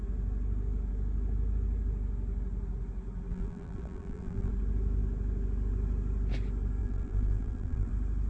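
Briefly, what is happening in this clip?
2000 Corvette's 5.7-litre LS1 V8 idling steadily through a Corsa exhaust, a low rumble. A few sharp clicks are heard here and there.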